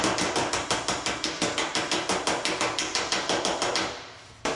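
Body hammer tapping a metal car fender against a heavy dolly in quick, even blows, about six a second, with a short pause near the end before the tapping starts again. This is hammer-on-dolly work to knock down the high ridge (eyebrow) beside a dent and relieve the stress in the panel.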